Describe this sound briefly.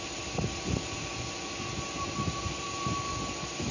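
Acctek AKG1212C automatic tool-change CNC router running: a steady hiss and hum from the spindle and machine.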